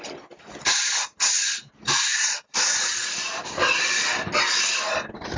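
Cast-iron sole of a Sargent No. 400-series hand plane scrubbed back and forth on 120-grit sandpaper wetted with WD-40, lapping it flat: a run of about six gritty scraping strokes, each under a second.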